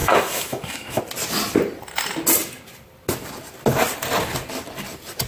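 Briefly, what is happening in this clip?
Workshop handling noise.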